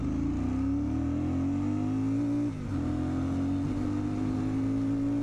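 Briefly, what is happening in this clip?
Royal Enfield Super Meteor 650's 648 cc parallel-twin accelerating hard on a 0–100 km/h run, the engine note climbing.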